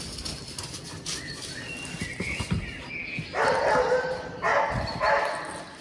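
Dog barking: one longer run of barking a little past the middle, then two short barks.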